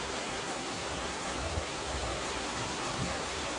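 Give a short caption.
Muddy floodwater rushing past in a fast torrent while heavy rain falls. The result is a steady, even wash of water noise.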